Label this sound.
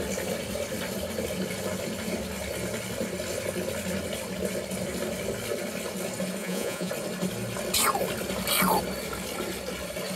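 background noise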